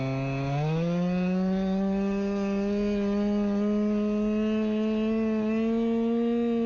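Go-Ped scooter's small gas engine running under way. Its revs climb sharply about half a second in, then hold high and creep slowly up as it cruises.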